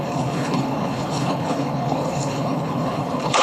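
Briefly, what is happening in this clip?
Steady kitchen background hum.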